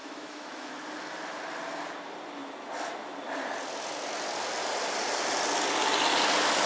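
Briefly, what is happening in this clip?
A road vehicle passing close by.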